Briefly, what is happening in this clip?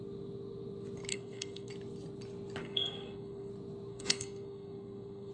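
Scattered clicks and rattles of a nickel boron-coated M16 bolt carrier group being handled in and lifted out of its clear plastic packaging tray.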